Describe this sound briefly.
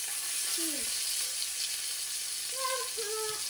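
Salmon fillets sizzling in butter in a frying pan, nearly cooked.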